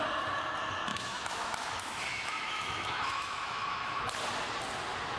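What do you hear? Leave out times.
Badminton play: sharp racket hits on shuttlecocks and rubber-soled shoes squeaking on the court floor, from several games at once.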